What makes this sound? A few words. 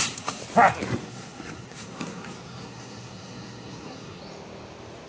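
footsteps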